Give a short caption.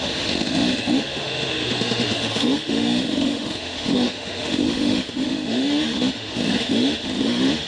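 Off-road vehicle engines revving, their pitch climbing and dropping over and over as the throttle is worked.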